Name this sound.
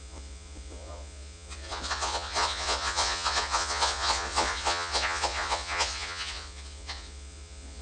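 applause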